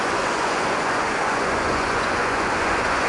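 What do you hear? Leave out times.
Sea surf washing on a sandy beach, with wind buffeting the microphone.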